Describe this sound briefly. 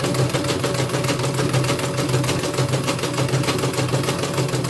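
CNY portable embroidery machine stitching with its covers off, the needle bar clattering in a fast, even rhythm over a steady motor hum. This is a test run after a full strip-down and re-lubrication.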